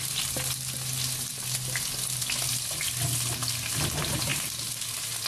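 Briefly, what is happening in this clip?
Sliced onion sizzling steadily in hot oil in a nonstick wok, stirred with a silicone spatula that adds small scraping clicks.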